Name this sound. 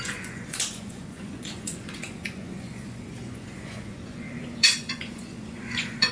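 plate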